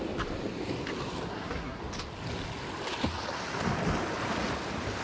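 Sea waves washing and breaking against rocks, with wind buffeting the microphone and a few faint clicks.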